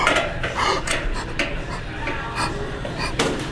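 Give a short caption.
Detecto mechanical balance-beam scale being adjusted by hand: its metal poise weights slid and set along the beam, giving an irregular string of sharp metal clicks and knocks.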